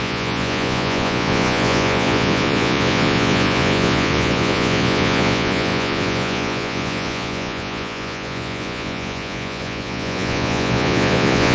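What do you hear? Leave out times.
Rough sea churning and rushing along a moving ship's hull.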